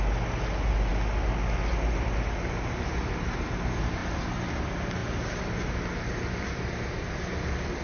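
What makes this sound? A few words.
insects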